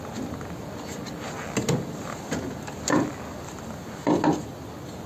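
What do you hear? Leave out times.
Split firewood logs knocking as they are set into a wood stove's firebox: a few sharp knocks.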